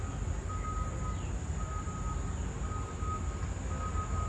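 A vehicle's reversing alarm beeping about once a second at one steady pitch, over a low rumble.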